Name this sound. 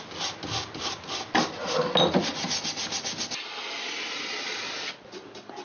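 scrub brush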